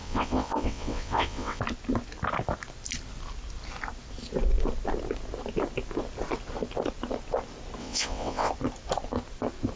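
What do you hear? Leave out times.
Chewing and biting into soft baby cream puffs topped with whipped cream, chocolate syrup and chocolate chips: many short mouth clicks and smacks at an irregular pace.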